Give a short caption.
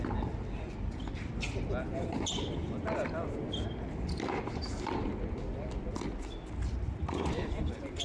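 A rally of frontón a mano: the ball struck by bare or gloved hands and smacking off the front wall and the concrete floor in sharp knocks at irregular intervals, with players' voices around them.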